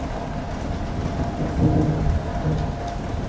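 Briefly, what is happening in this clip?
Steady heavy rain falling on a hard surface.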